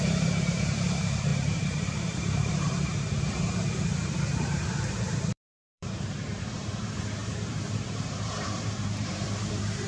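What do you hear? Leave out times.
Steady low engine hum of a motor vehicle running nearby, with a steady thin high tone above it.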